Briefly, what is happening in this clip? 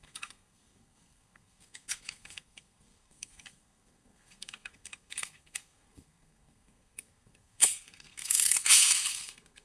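Scattered small clicks and taps as die-cast model cars are handled and turned in the hands.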